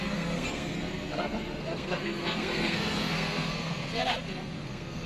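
Road traffic passing close by: a motorcycle and cars going past, a steady noise of engines and tyres on the road.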